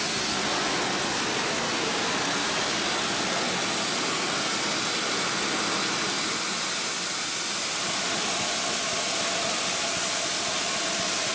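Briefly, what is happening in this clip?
USATC S160 2-8-0 steam locomotive blowing off steam at its safety valves while standing: a steady, unbroken hiss, the sign of the boiler at full working pressure.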